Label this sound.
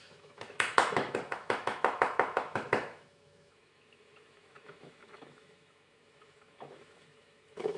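coffee maker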